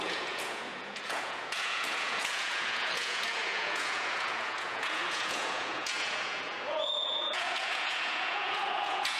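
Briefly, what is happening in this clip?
Ball hockey play in an echoing arena: sticks clacking and the ball knocking off sticks and boards amid players' shouting voices.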